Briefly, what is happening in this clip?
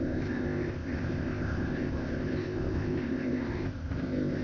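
Racing quad's engine revving hard, its pitch climbing and falling again and again as it is ridden through turns and down straights.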